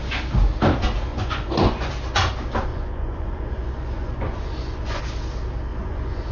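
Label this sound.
tank lid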